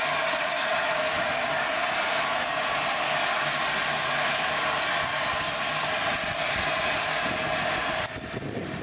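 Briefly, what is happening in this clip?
Railway sounds of steam-hauled rolling stock.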